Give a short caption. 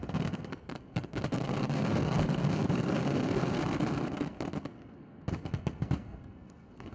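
Barrage of aerial firework shells bursting in quick succession, a dense, continuous run of bangs and crackle.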